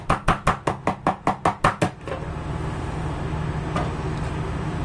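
Hammer striking a bent metal license plate on a wooden block in a fast, even run of about six blows a second, flattening it out. The blows stop about two seconds in, leaving a steady low hum, and one lighter knock follows about four seconds in.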